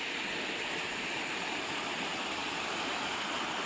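Shallow river running over a rocky bed and small cascades: a steady, even rush of water.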